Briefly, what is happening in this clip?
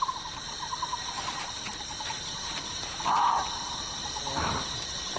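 Forest ambience: a steady high-pitched insect chorus.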